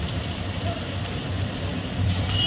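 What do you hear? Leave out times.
Chicken pakoras sizzling in hot oil: a steady frying hiss with faint pops, over a low steady hum.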